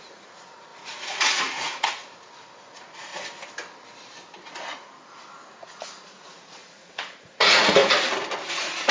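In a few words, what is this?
baking sheet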